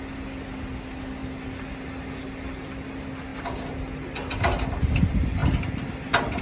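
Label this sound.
trailer hitch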